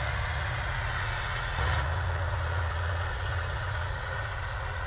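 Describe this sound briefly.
John Deere 5103 tractor's three-cylinder diesel engine running steadily under load, pulling a rotavator whose blades churn through the soil.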